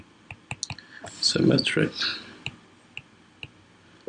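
Stylus tip clicking on a tablet's glass screen during handwriting, in light irregular taps several times a second. A short muttered voice sound comes about one and a half seconds in.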